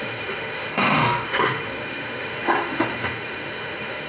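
Stainless steel kitchenware being handled and set down: a steel spice box and its cups knocking and clinking, four separate metal knocks with the loudest about a second in, ringing briefly.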